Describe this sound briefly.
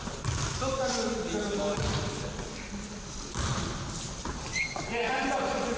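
A handball bouncing and slapping on a sports hall's wooden floor, mixed with players' running footsteps and shouted calls, all echoing around a large hall.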